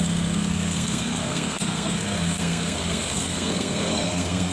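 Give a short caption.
Leaves and twigs rustling and crackling against a handheld phone as it is pushed through a bush.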